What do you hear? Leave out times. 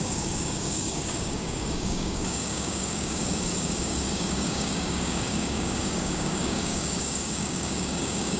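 Steady machinery noise around a parked cargo jet on an airport apron: a constant high-pitched whine over a low rumble.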